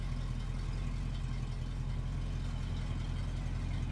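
Engine of a lowered 1967–72 Chevrolet C10 pickup running at a steady low idle as the truck creeps away, a deep even rumble with no revving.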